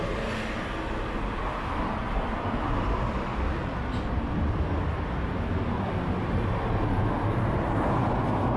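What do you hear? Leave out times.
Road traffic on a city street.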